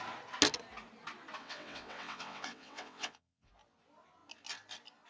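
Milk pouring from a carton into a glass with a spoon standing in it, with a sharp clink of the spoon against the glass near the start. After a brief silence, light clicking of a spoon stirring in a glass.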